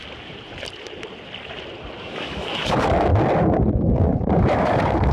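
Water rushing along a water slide for about three seconds, then a sudden loud splash into the pool, followed by muffled underwater churning and bubbling heard from below the surface.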